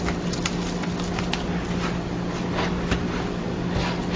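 Hands patting and pressing a breadcrumb-coated minced-meat cutlet on a wooden board: soft, irregular pats and squishes of the raw meat.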